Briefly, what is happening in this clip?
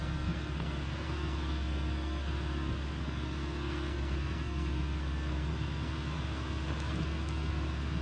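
Volvo ECR58D compact excavator running steadily while it digs, swings and lowers its bucket of mud, with a high tone coming and going over the engine. A few short knocks.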